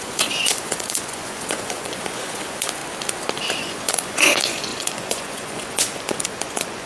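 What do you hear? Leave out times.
Wood campfire crackling: irregular sharp pops and snaps from the burning sticks, with a few soft knocks from an enamel mug and lid being handled.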